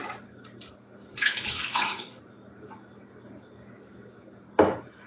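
Milk poured from a measuring jug into a glass mixing bowl, a splashing pour lasting about a second. A single sharp knock comes near the end.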